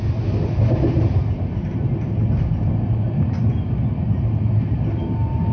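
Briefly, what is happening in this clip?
Indian Railways express train coach running at speed, heard from inside the coach: a steady low rumble with scattered, irregular clacks from the wheels on the track.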